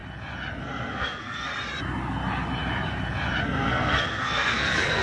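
F-35 fighter jet's engine running at high power as it flies a hard turn. The roar grows steadily louder as the jet comes closer, with a thin high whine that climbs slowly in pitch.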